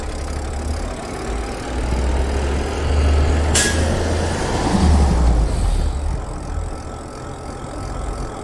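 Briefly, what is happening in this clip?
Wind buffeting the microphone of a moving Lyric Graffiti e-bike, with the electric motor's thin, steady whine underneath.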